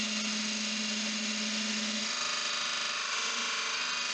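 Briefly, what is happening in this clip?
Laguna wood lathe spinning a spalted beech blank while a parting tool cuts a guide groove into it.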